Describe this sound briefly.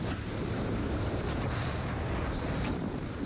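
Wind buffeting a camera microphone on a skier moving fast downhill, over the hiss and scrape of skis carving turns on packed snow.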